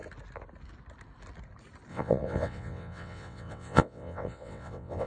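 Footsteps crunching on dry ground covered with pine needles and cones, as irregular crackles and snaps, with one sharp click a little after three and a half seconds in.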